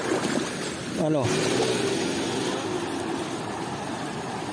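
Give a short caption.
Shallow river running over stones, a steady rush of water.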